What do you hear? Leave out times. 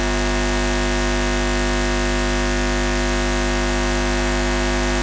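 A steady electrical hum with a low buzzing drone.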